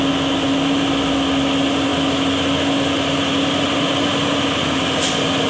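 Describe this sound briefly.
Diesel engine of a loaded Hino 500 dump truck pulling steadily up a steep gravel climb, with a Mitsubishi Fuso truck's engine coming up behind. It is one continuous drone that rises slightly in pitch and grows a little louder in the later part.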